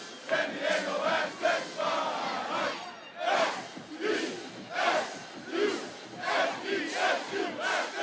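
A group of football players chanting and shouting together in celebration of a win, the voices falling into a rhythmic beat of loud shouted syllables about every second from partway through, then fading out at the end.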